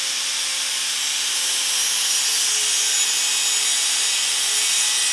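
Electric angle grinder with its disc held against the rim of a carbon steel skillet, grinding a bevel on the edge. A steady hiss of abrasive on steel runs over the motor's even whine.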